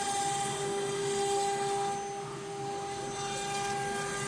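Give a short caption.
CNC router spindle running at a steady speed while engraving letters into a wooden board: a steady whine at one pitch. Higher tones and cutting noise come and go as the head moves along the letters.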